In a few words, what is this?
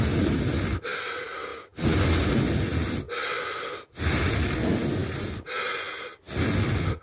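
blowing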